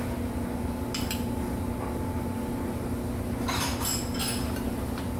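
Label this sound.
spoon and bowl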